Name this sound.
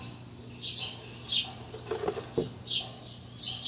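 bird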